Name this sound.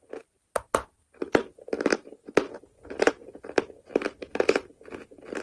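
chalk chewing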